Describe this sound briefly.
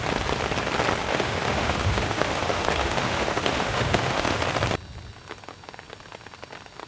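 Heavy rain in a downpour, a dense steady hiss.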